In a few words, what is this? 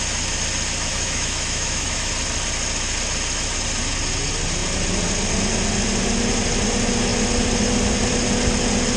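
car engine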